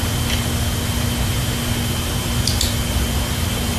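Computer mouse clicks: a faint click about half a second in, then two quick sharp clicks close together near three seconds in, over a steady low electrical hum.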